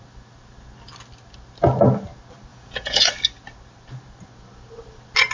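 Stanley tape measure being handled and its steel blade pulled out, making a metallic rattle and clatter. A single knock comes about one and a half seconds in, and a sharp clatter near the end.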